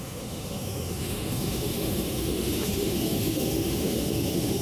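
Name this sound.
refrigerator compressor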